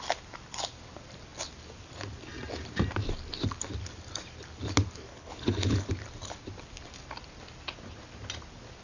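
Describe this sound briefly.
Close-miked eating sounds: a person chewing and crunching food.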